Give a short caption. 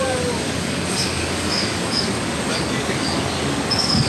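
Steady outdoor noise picked up by an amateur's handheld microphone.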